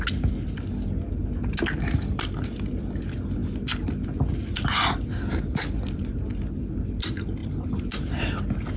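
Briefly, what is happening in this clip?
An orange being peeled by hand close to the microphone.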